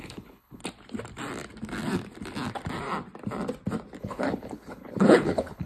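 Zipper on a fabric motorcycle tank bag being pulled open in several uneven strokes, mixed with rustling and scraping of the bag as it is handled; the loudest rasp comes about five seconds in.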